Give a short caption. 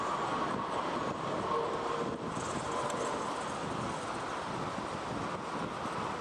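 Jet engine noise of an Airbus A330 airliner passing on final approach.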